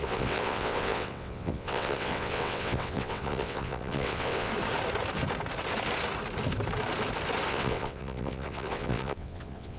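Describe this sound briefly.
Heavy rain pouring down in strong wind, with a low rumble underneath.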